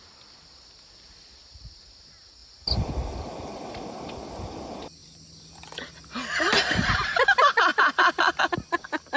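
Crickets chirping steadily. About two and a half seconds in, hot water is poured from a small aluminium camping kettle into a drip-coffee bag in an enamel mug: first a rush, then quick gurgling pulses with rising pitch as the mug fills.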